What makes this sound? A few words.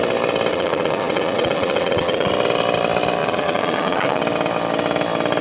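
chainsaw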